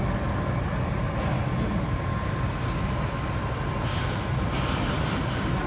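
Vertical form-fill-seal packing machine running: a steady mechanical hum with a thin steady whine over it, and a few faint clicks.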